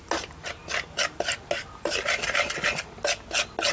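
A metal spoon scraping and clinking against a metal bowl as it stirs egg, yogurt and masala powder into a thick paste, in quick uneven strokes of about four a second.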